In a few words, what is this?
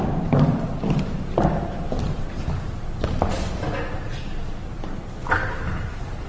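footsteps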